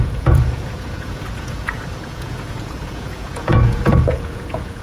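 Silicone spatula stirring a sauce in a nonstick pan, with short scrapes and knocks against the pan: a few at the start, a single click about two seconds in, and another cluster late on.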